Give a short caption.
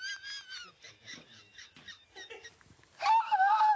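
A man and a woman laughing helplessly, with high-pitched, wheezing, squealing laughs broken by breathless pauses.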